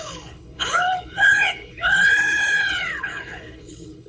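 A woman's high-pitched squeals of surprise coming through a phone's speaker on a video call: a short squeal, two quick ones, then a long drawn-out squeal that rises and falls in pitch.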